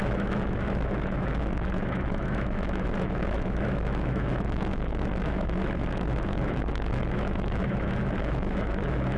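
Steady wind rushing over the microphone of a bicycle-mounted camera while riding, mixed with the tyre rolling on asphalt; loud and unbroken.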